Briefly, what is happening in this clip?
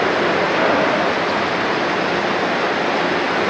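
Steady rushing of water churned along the hull of a passing container ship, swelling briefly now and then.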